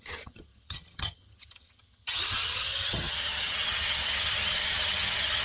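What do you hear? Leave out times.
A few quick strokes of a hand file on a steel knife blade.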